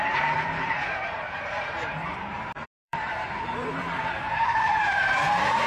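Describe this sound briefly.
A Ford Mustang's engine revving up and down while its rear tyres squeal in sustained, wavering screeches as it spins donuts.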